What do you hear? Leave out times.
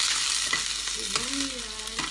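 Chopped red onion and garlic frying in oil in a stainless steel pan, sizzling, with a metal spoon clinking and scraping against the pan as it stirs.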